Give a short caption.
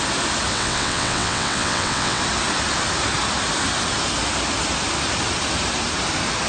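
Mountain waterfall rushing through a boulder channel.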